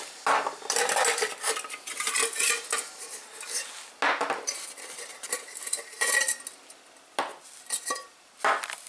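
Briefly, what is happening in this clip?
Rocket-motor propellant grains handled in a metal tin and slid into the motor's liner tube: a run of irregular clinks and knocks.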